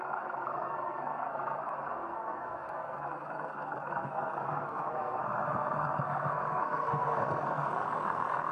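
Dapol Class 121 model railcar's DCC sound decoder playing a diesel railcar engine running steadily through the model's small speaker. It gets louder about halfway in, as the railcar nears.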